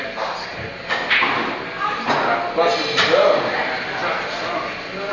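Indistinct talking from several people between songs, with a few short knocks.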